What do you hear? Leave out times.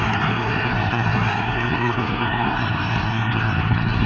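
Massey Ferguson tractor's diesel engine running steadily while pulling a trailer loaded with sand.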